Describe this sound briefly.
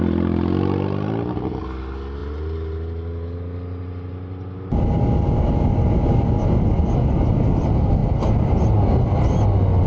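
Can-Am Maverick X3 side-by-side's turbocharged three-cylinder engine running hard in the dunes, its pitch rising and falling with the throttle.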